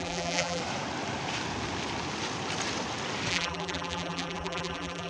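Steady rush of floodwater pouring over a small concrete check dam's spillway, with wind on the microphone.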